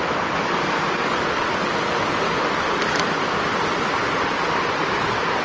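Steady rush of running water from a forest stream, an even hiss that does not change. A couple of faint ticks come about halfway through.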